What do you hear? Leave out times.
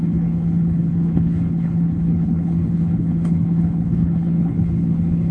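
Airliner engines heard from inside the cabin during the climb just after takeoff: a loud, steady drone with a strong low hum.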